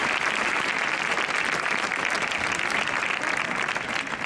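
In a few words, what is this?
crowd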